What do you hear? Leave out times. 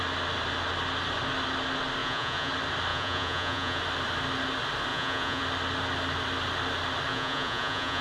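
Paint spray booth's ventilation fan running.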